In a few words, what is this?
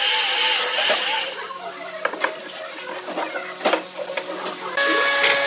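electric drill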